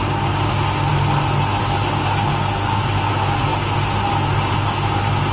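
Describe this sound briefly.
Hoover Dynamic Next DXOA 68C3R-80 washing machine running an empty spin-only cycle, its drum turning slowly.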